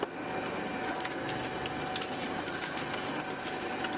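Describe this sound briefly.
Double-shaft shredder running, its cutter shafts tearing through waste shoes and clothes with a steady tone under frequent cracking and snapping.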